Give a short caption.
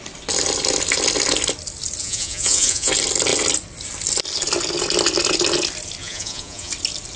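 Rice being washed by hand in a bowl of water at a sink.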